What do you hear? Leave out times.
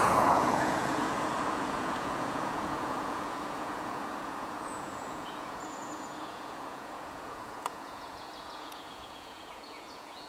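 A passing vehicle.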